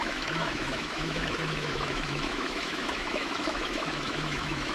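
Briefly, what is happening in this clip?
Small creek water trickling steadily past a beaver dam of sticks, an even rushing noise throughout.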